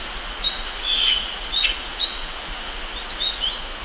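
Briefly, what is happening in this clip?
Outdoor feeder-garden ambience: a steady high-pitched hum with many short bird chirps repeating over it, and a few sharp taps scattered through.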